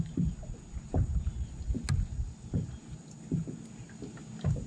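Small waves lapping and slapping against the hull of a fiberglass bass boat, an irregular run of low splashes about every half second, with one sharp click about two seconds in.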